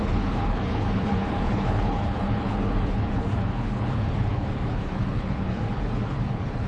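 Steady, loud machinery drone with a faint constant whine running through it, like building ventilation or plant-room equipment.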